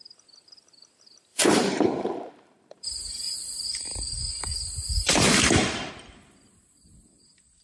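A Boys Mk I anti-tank rifle firing a .55 Boys round: a sharp, heavy blast, made harsher by the rifle's muzzle brake, with a short decaying tail. The shot is heard twice, about three and a half seconds apart; the second time it comes through a different microphone, over steady hiss.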